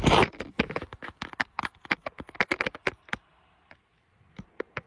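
A short rustle, then a quick run of sharp clicks and taps that stops about three seconds in, followed after a pause by three single clicks near the end.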